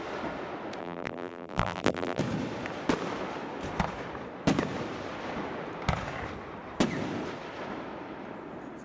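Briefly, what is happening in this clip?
Aerial firework shells bursting one after another.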